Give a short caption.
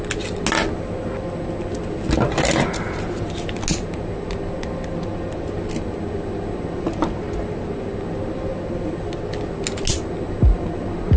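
Small tools and wires being handled on a wooden tabletop: about half a dozen sharp clicks and taps at uneven intervals, with softer rustling between, as motor leads are twisted into a twist-on wire connector.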